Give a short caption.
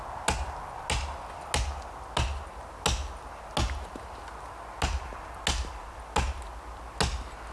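Hultafors hunting axe chopping into the trunk of a small standing tree in sharp, regular strikes.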